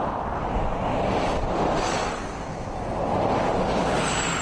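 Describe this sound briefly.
Aerobatic propeller plane's engine, swelling and fading over and over as the plane loops and dives, with short sharp clicks now and then.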